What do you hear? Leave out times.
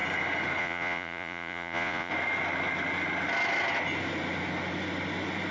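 Truck-mounted borewell drilling rig running steadily as it drills, its engine and air compressor droning, with cuttings blown out of the hole by the air.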